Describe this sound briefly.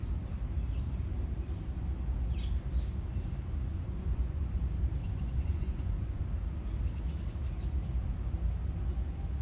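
Small birds chirping in short high clusters several times, over a steady low rumble of outdoor background noise.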